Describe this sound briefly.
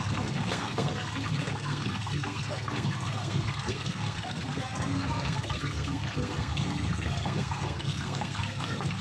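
Water from a grooved stone wall fountain running down the slab and spilling over a ledge into a garden pond: a steady trickling and splashing.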